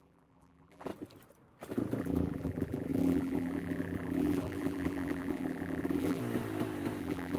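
Yamaha DT200R two-stroke single-cylinder engine starting: a brief sound about half a second in, then it fires about one and a half seconds in and runs, with several blips of the throttle. It is starting and revving on a replacement CDI, the sign that the ignition fault lay in the CDI.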